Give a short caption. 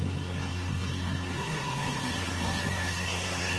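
Bentley's turbocharged W12 engine idling smoothly with its accessory drive belt removed, no longer making its metallic rattle. This puts the fault in the belt drive rather than inside the engine.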